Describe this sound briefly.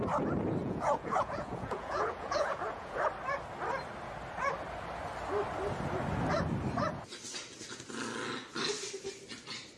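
A dog barking and yipping in quick, repeated calls.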